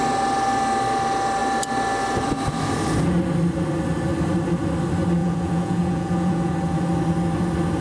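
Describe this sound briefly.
Gas furnace starting up: a steady motor whine while the igniter glows.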